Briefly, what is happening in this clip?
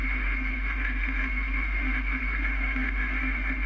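Honda Hornet's inline-four motorcycle engine coming off the throttle as the bike slows.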